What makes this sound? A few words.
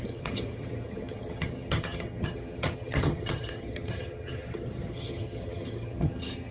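footsteps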